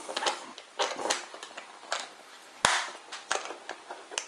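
Clicks and knocks of antenna parts being handled and fitted, as whip antennas go onto an antenna amplifier bracket. The knocks come at uneven intervals, with one sharper knock a little under three seconds in.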